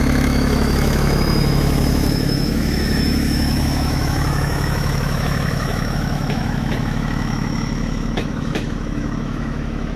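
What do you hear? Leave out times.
A heritage diesel train passes close by with its diesel engines running.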